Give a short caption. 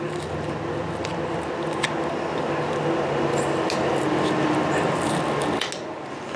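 Flathead screwdriver scraping and prying at the plastic cover of a golf ball along a sawn groove, with a few sharp clicks as the shell is levered loose.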